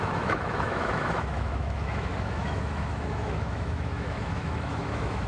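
Outboard motor idling with a steady low rumble as a boat maneuvers slowly at the dock, with wind noise on the microphone. A single short knock comes about half a second in.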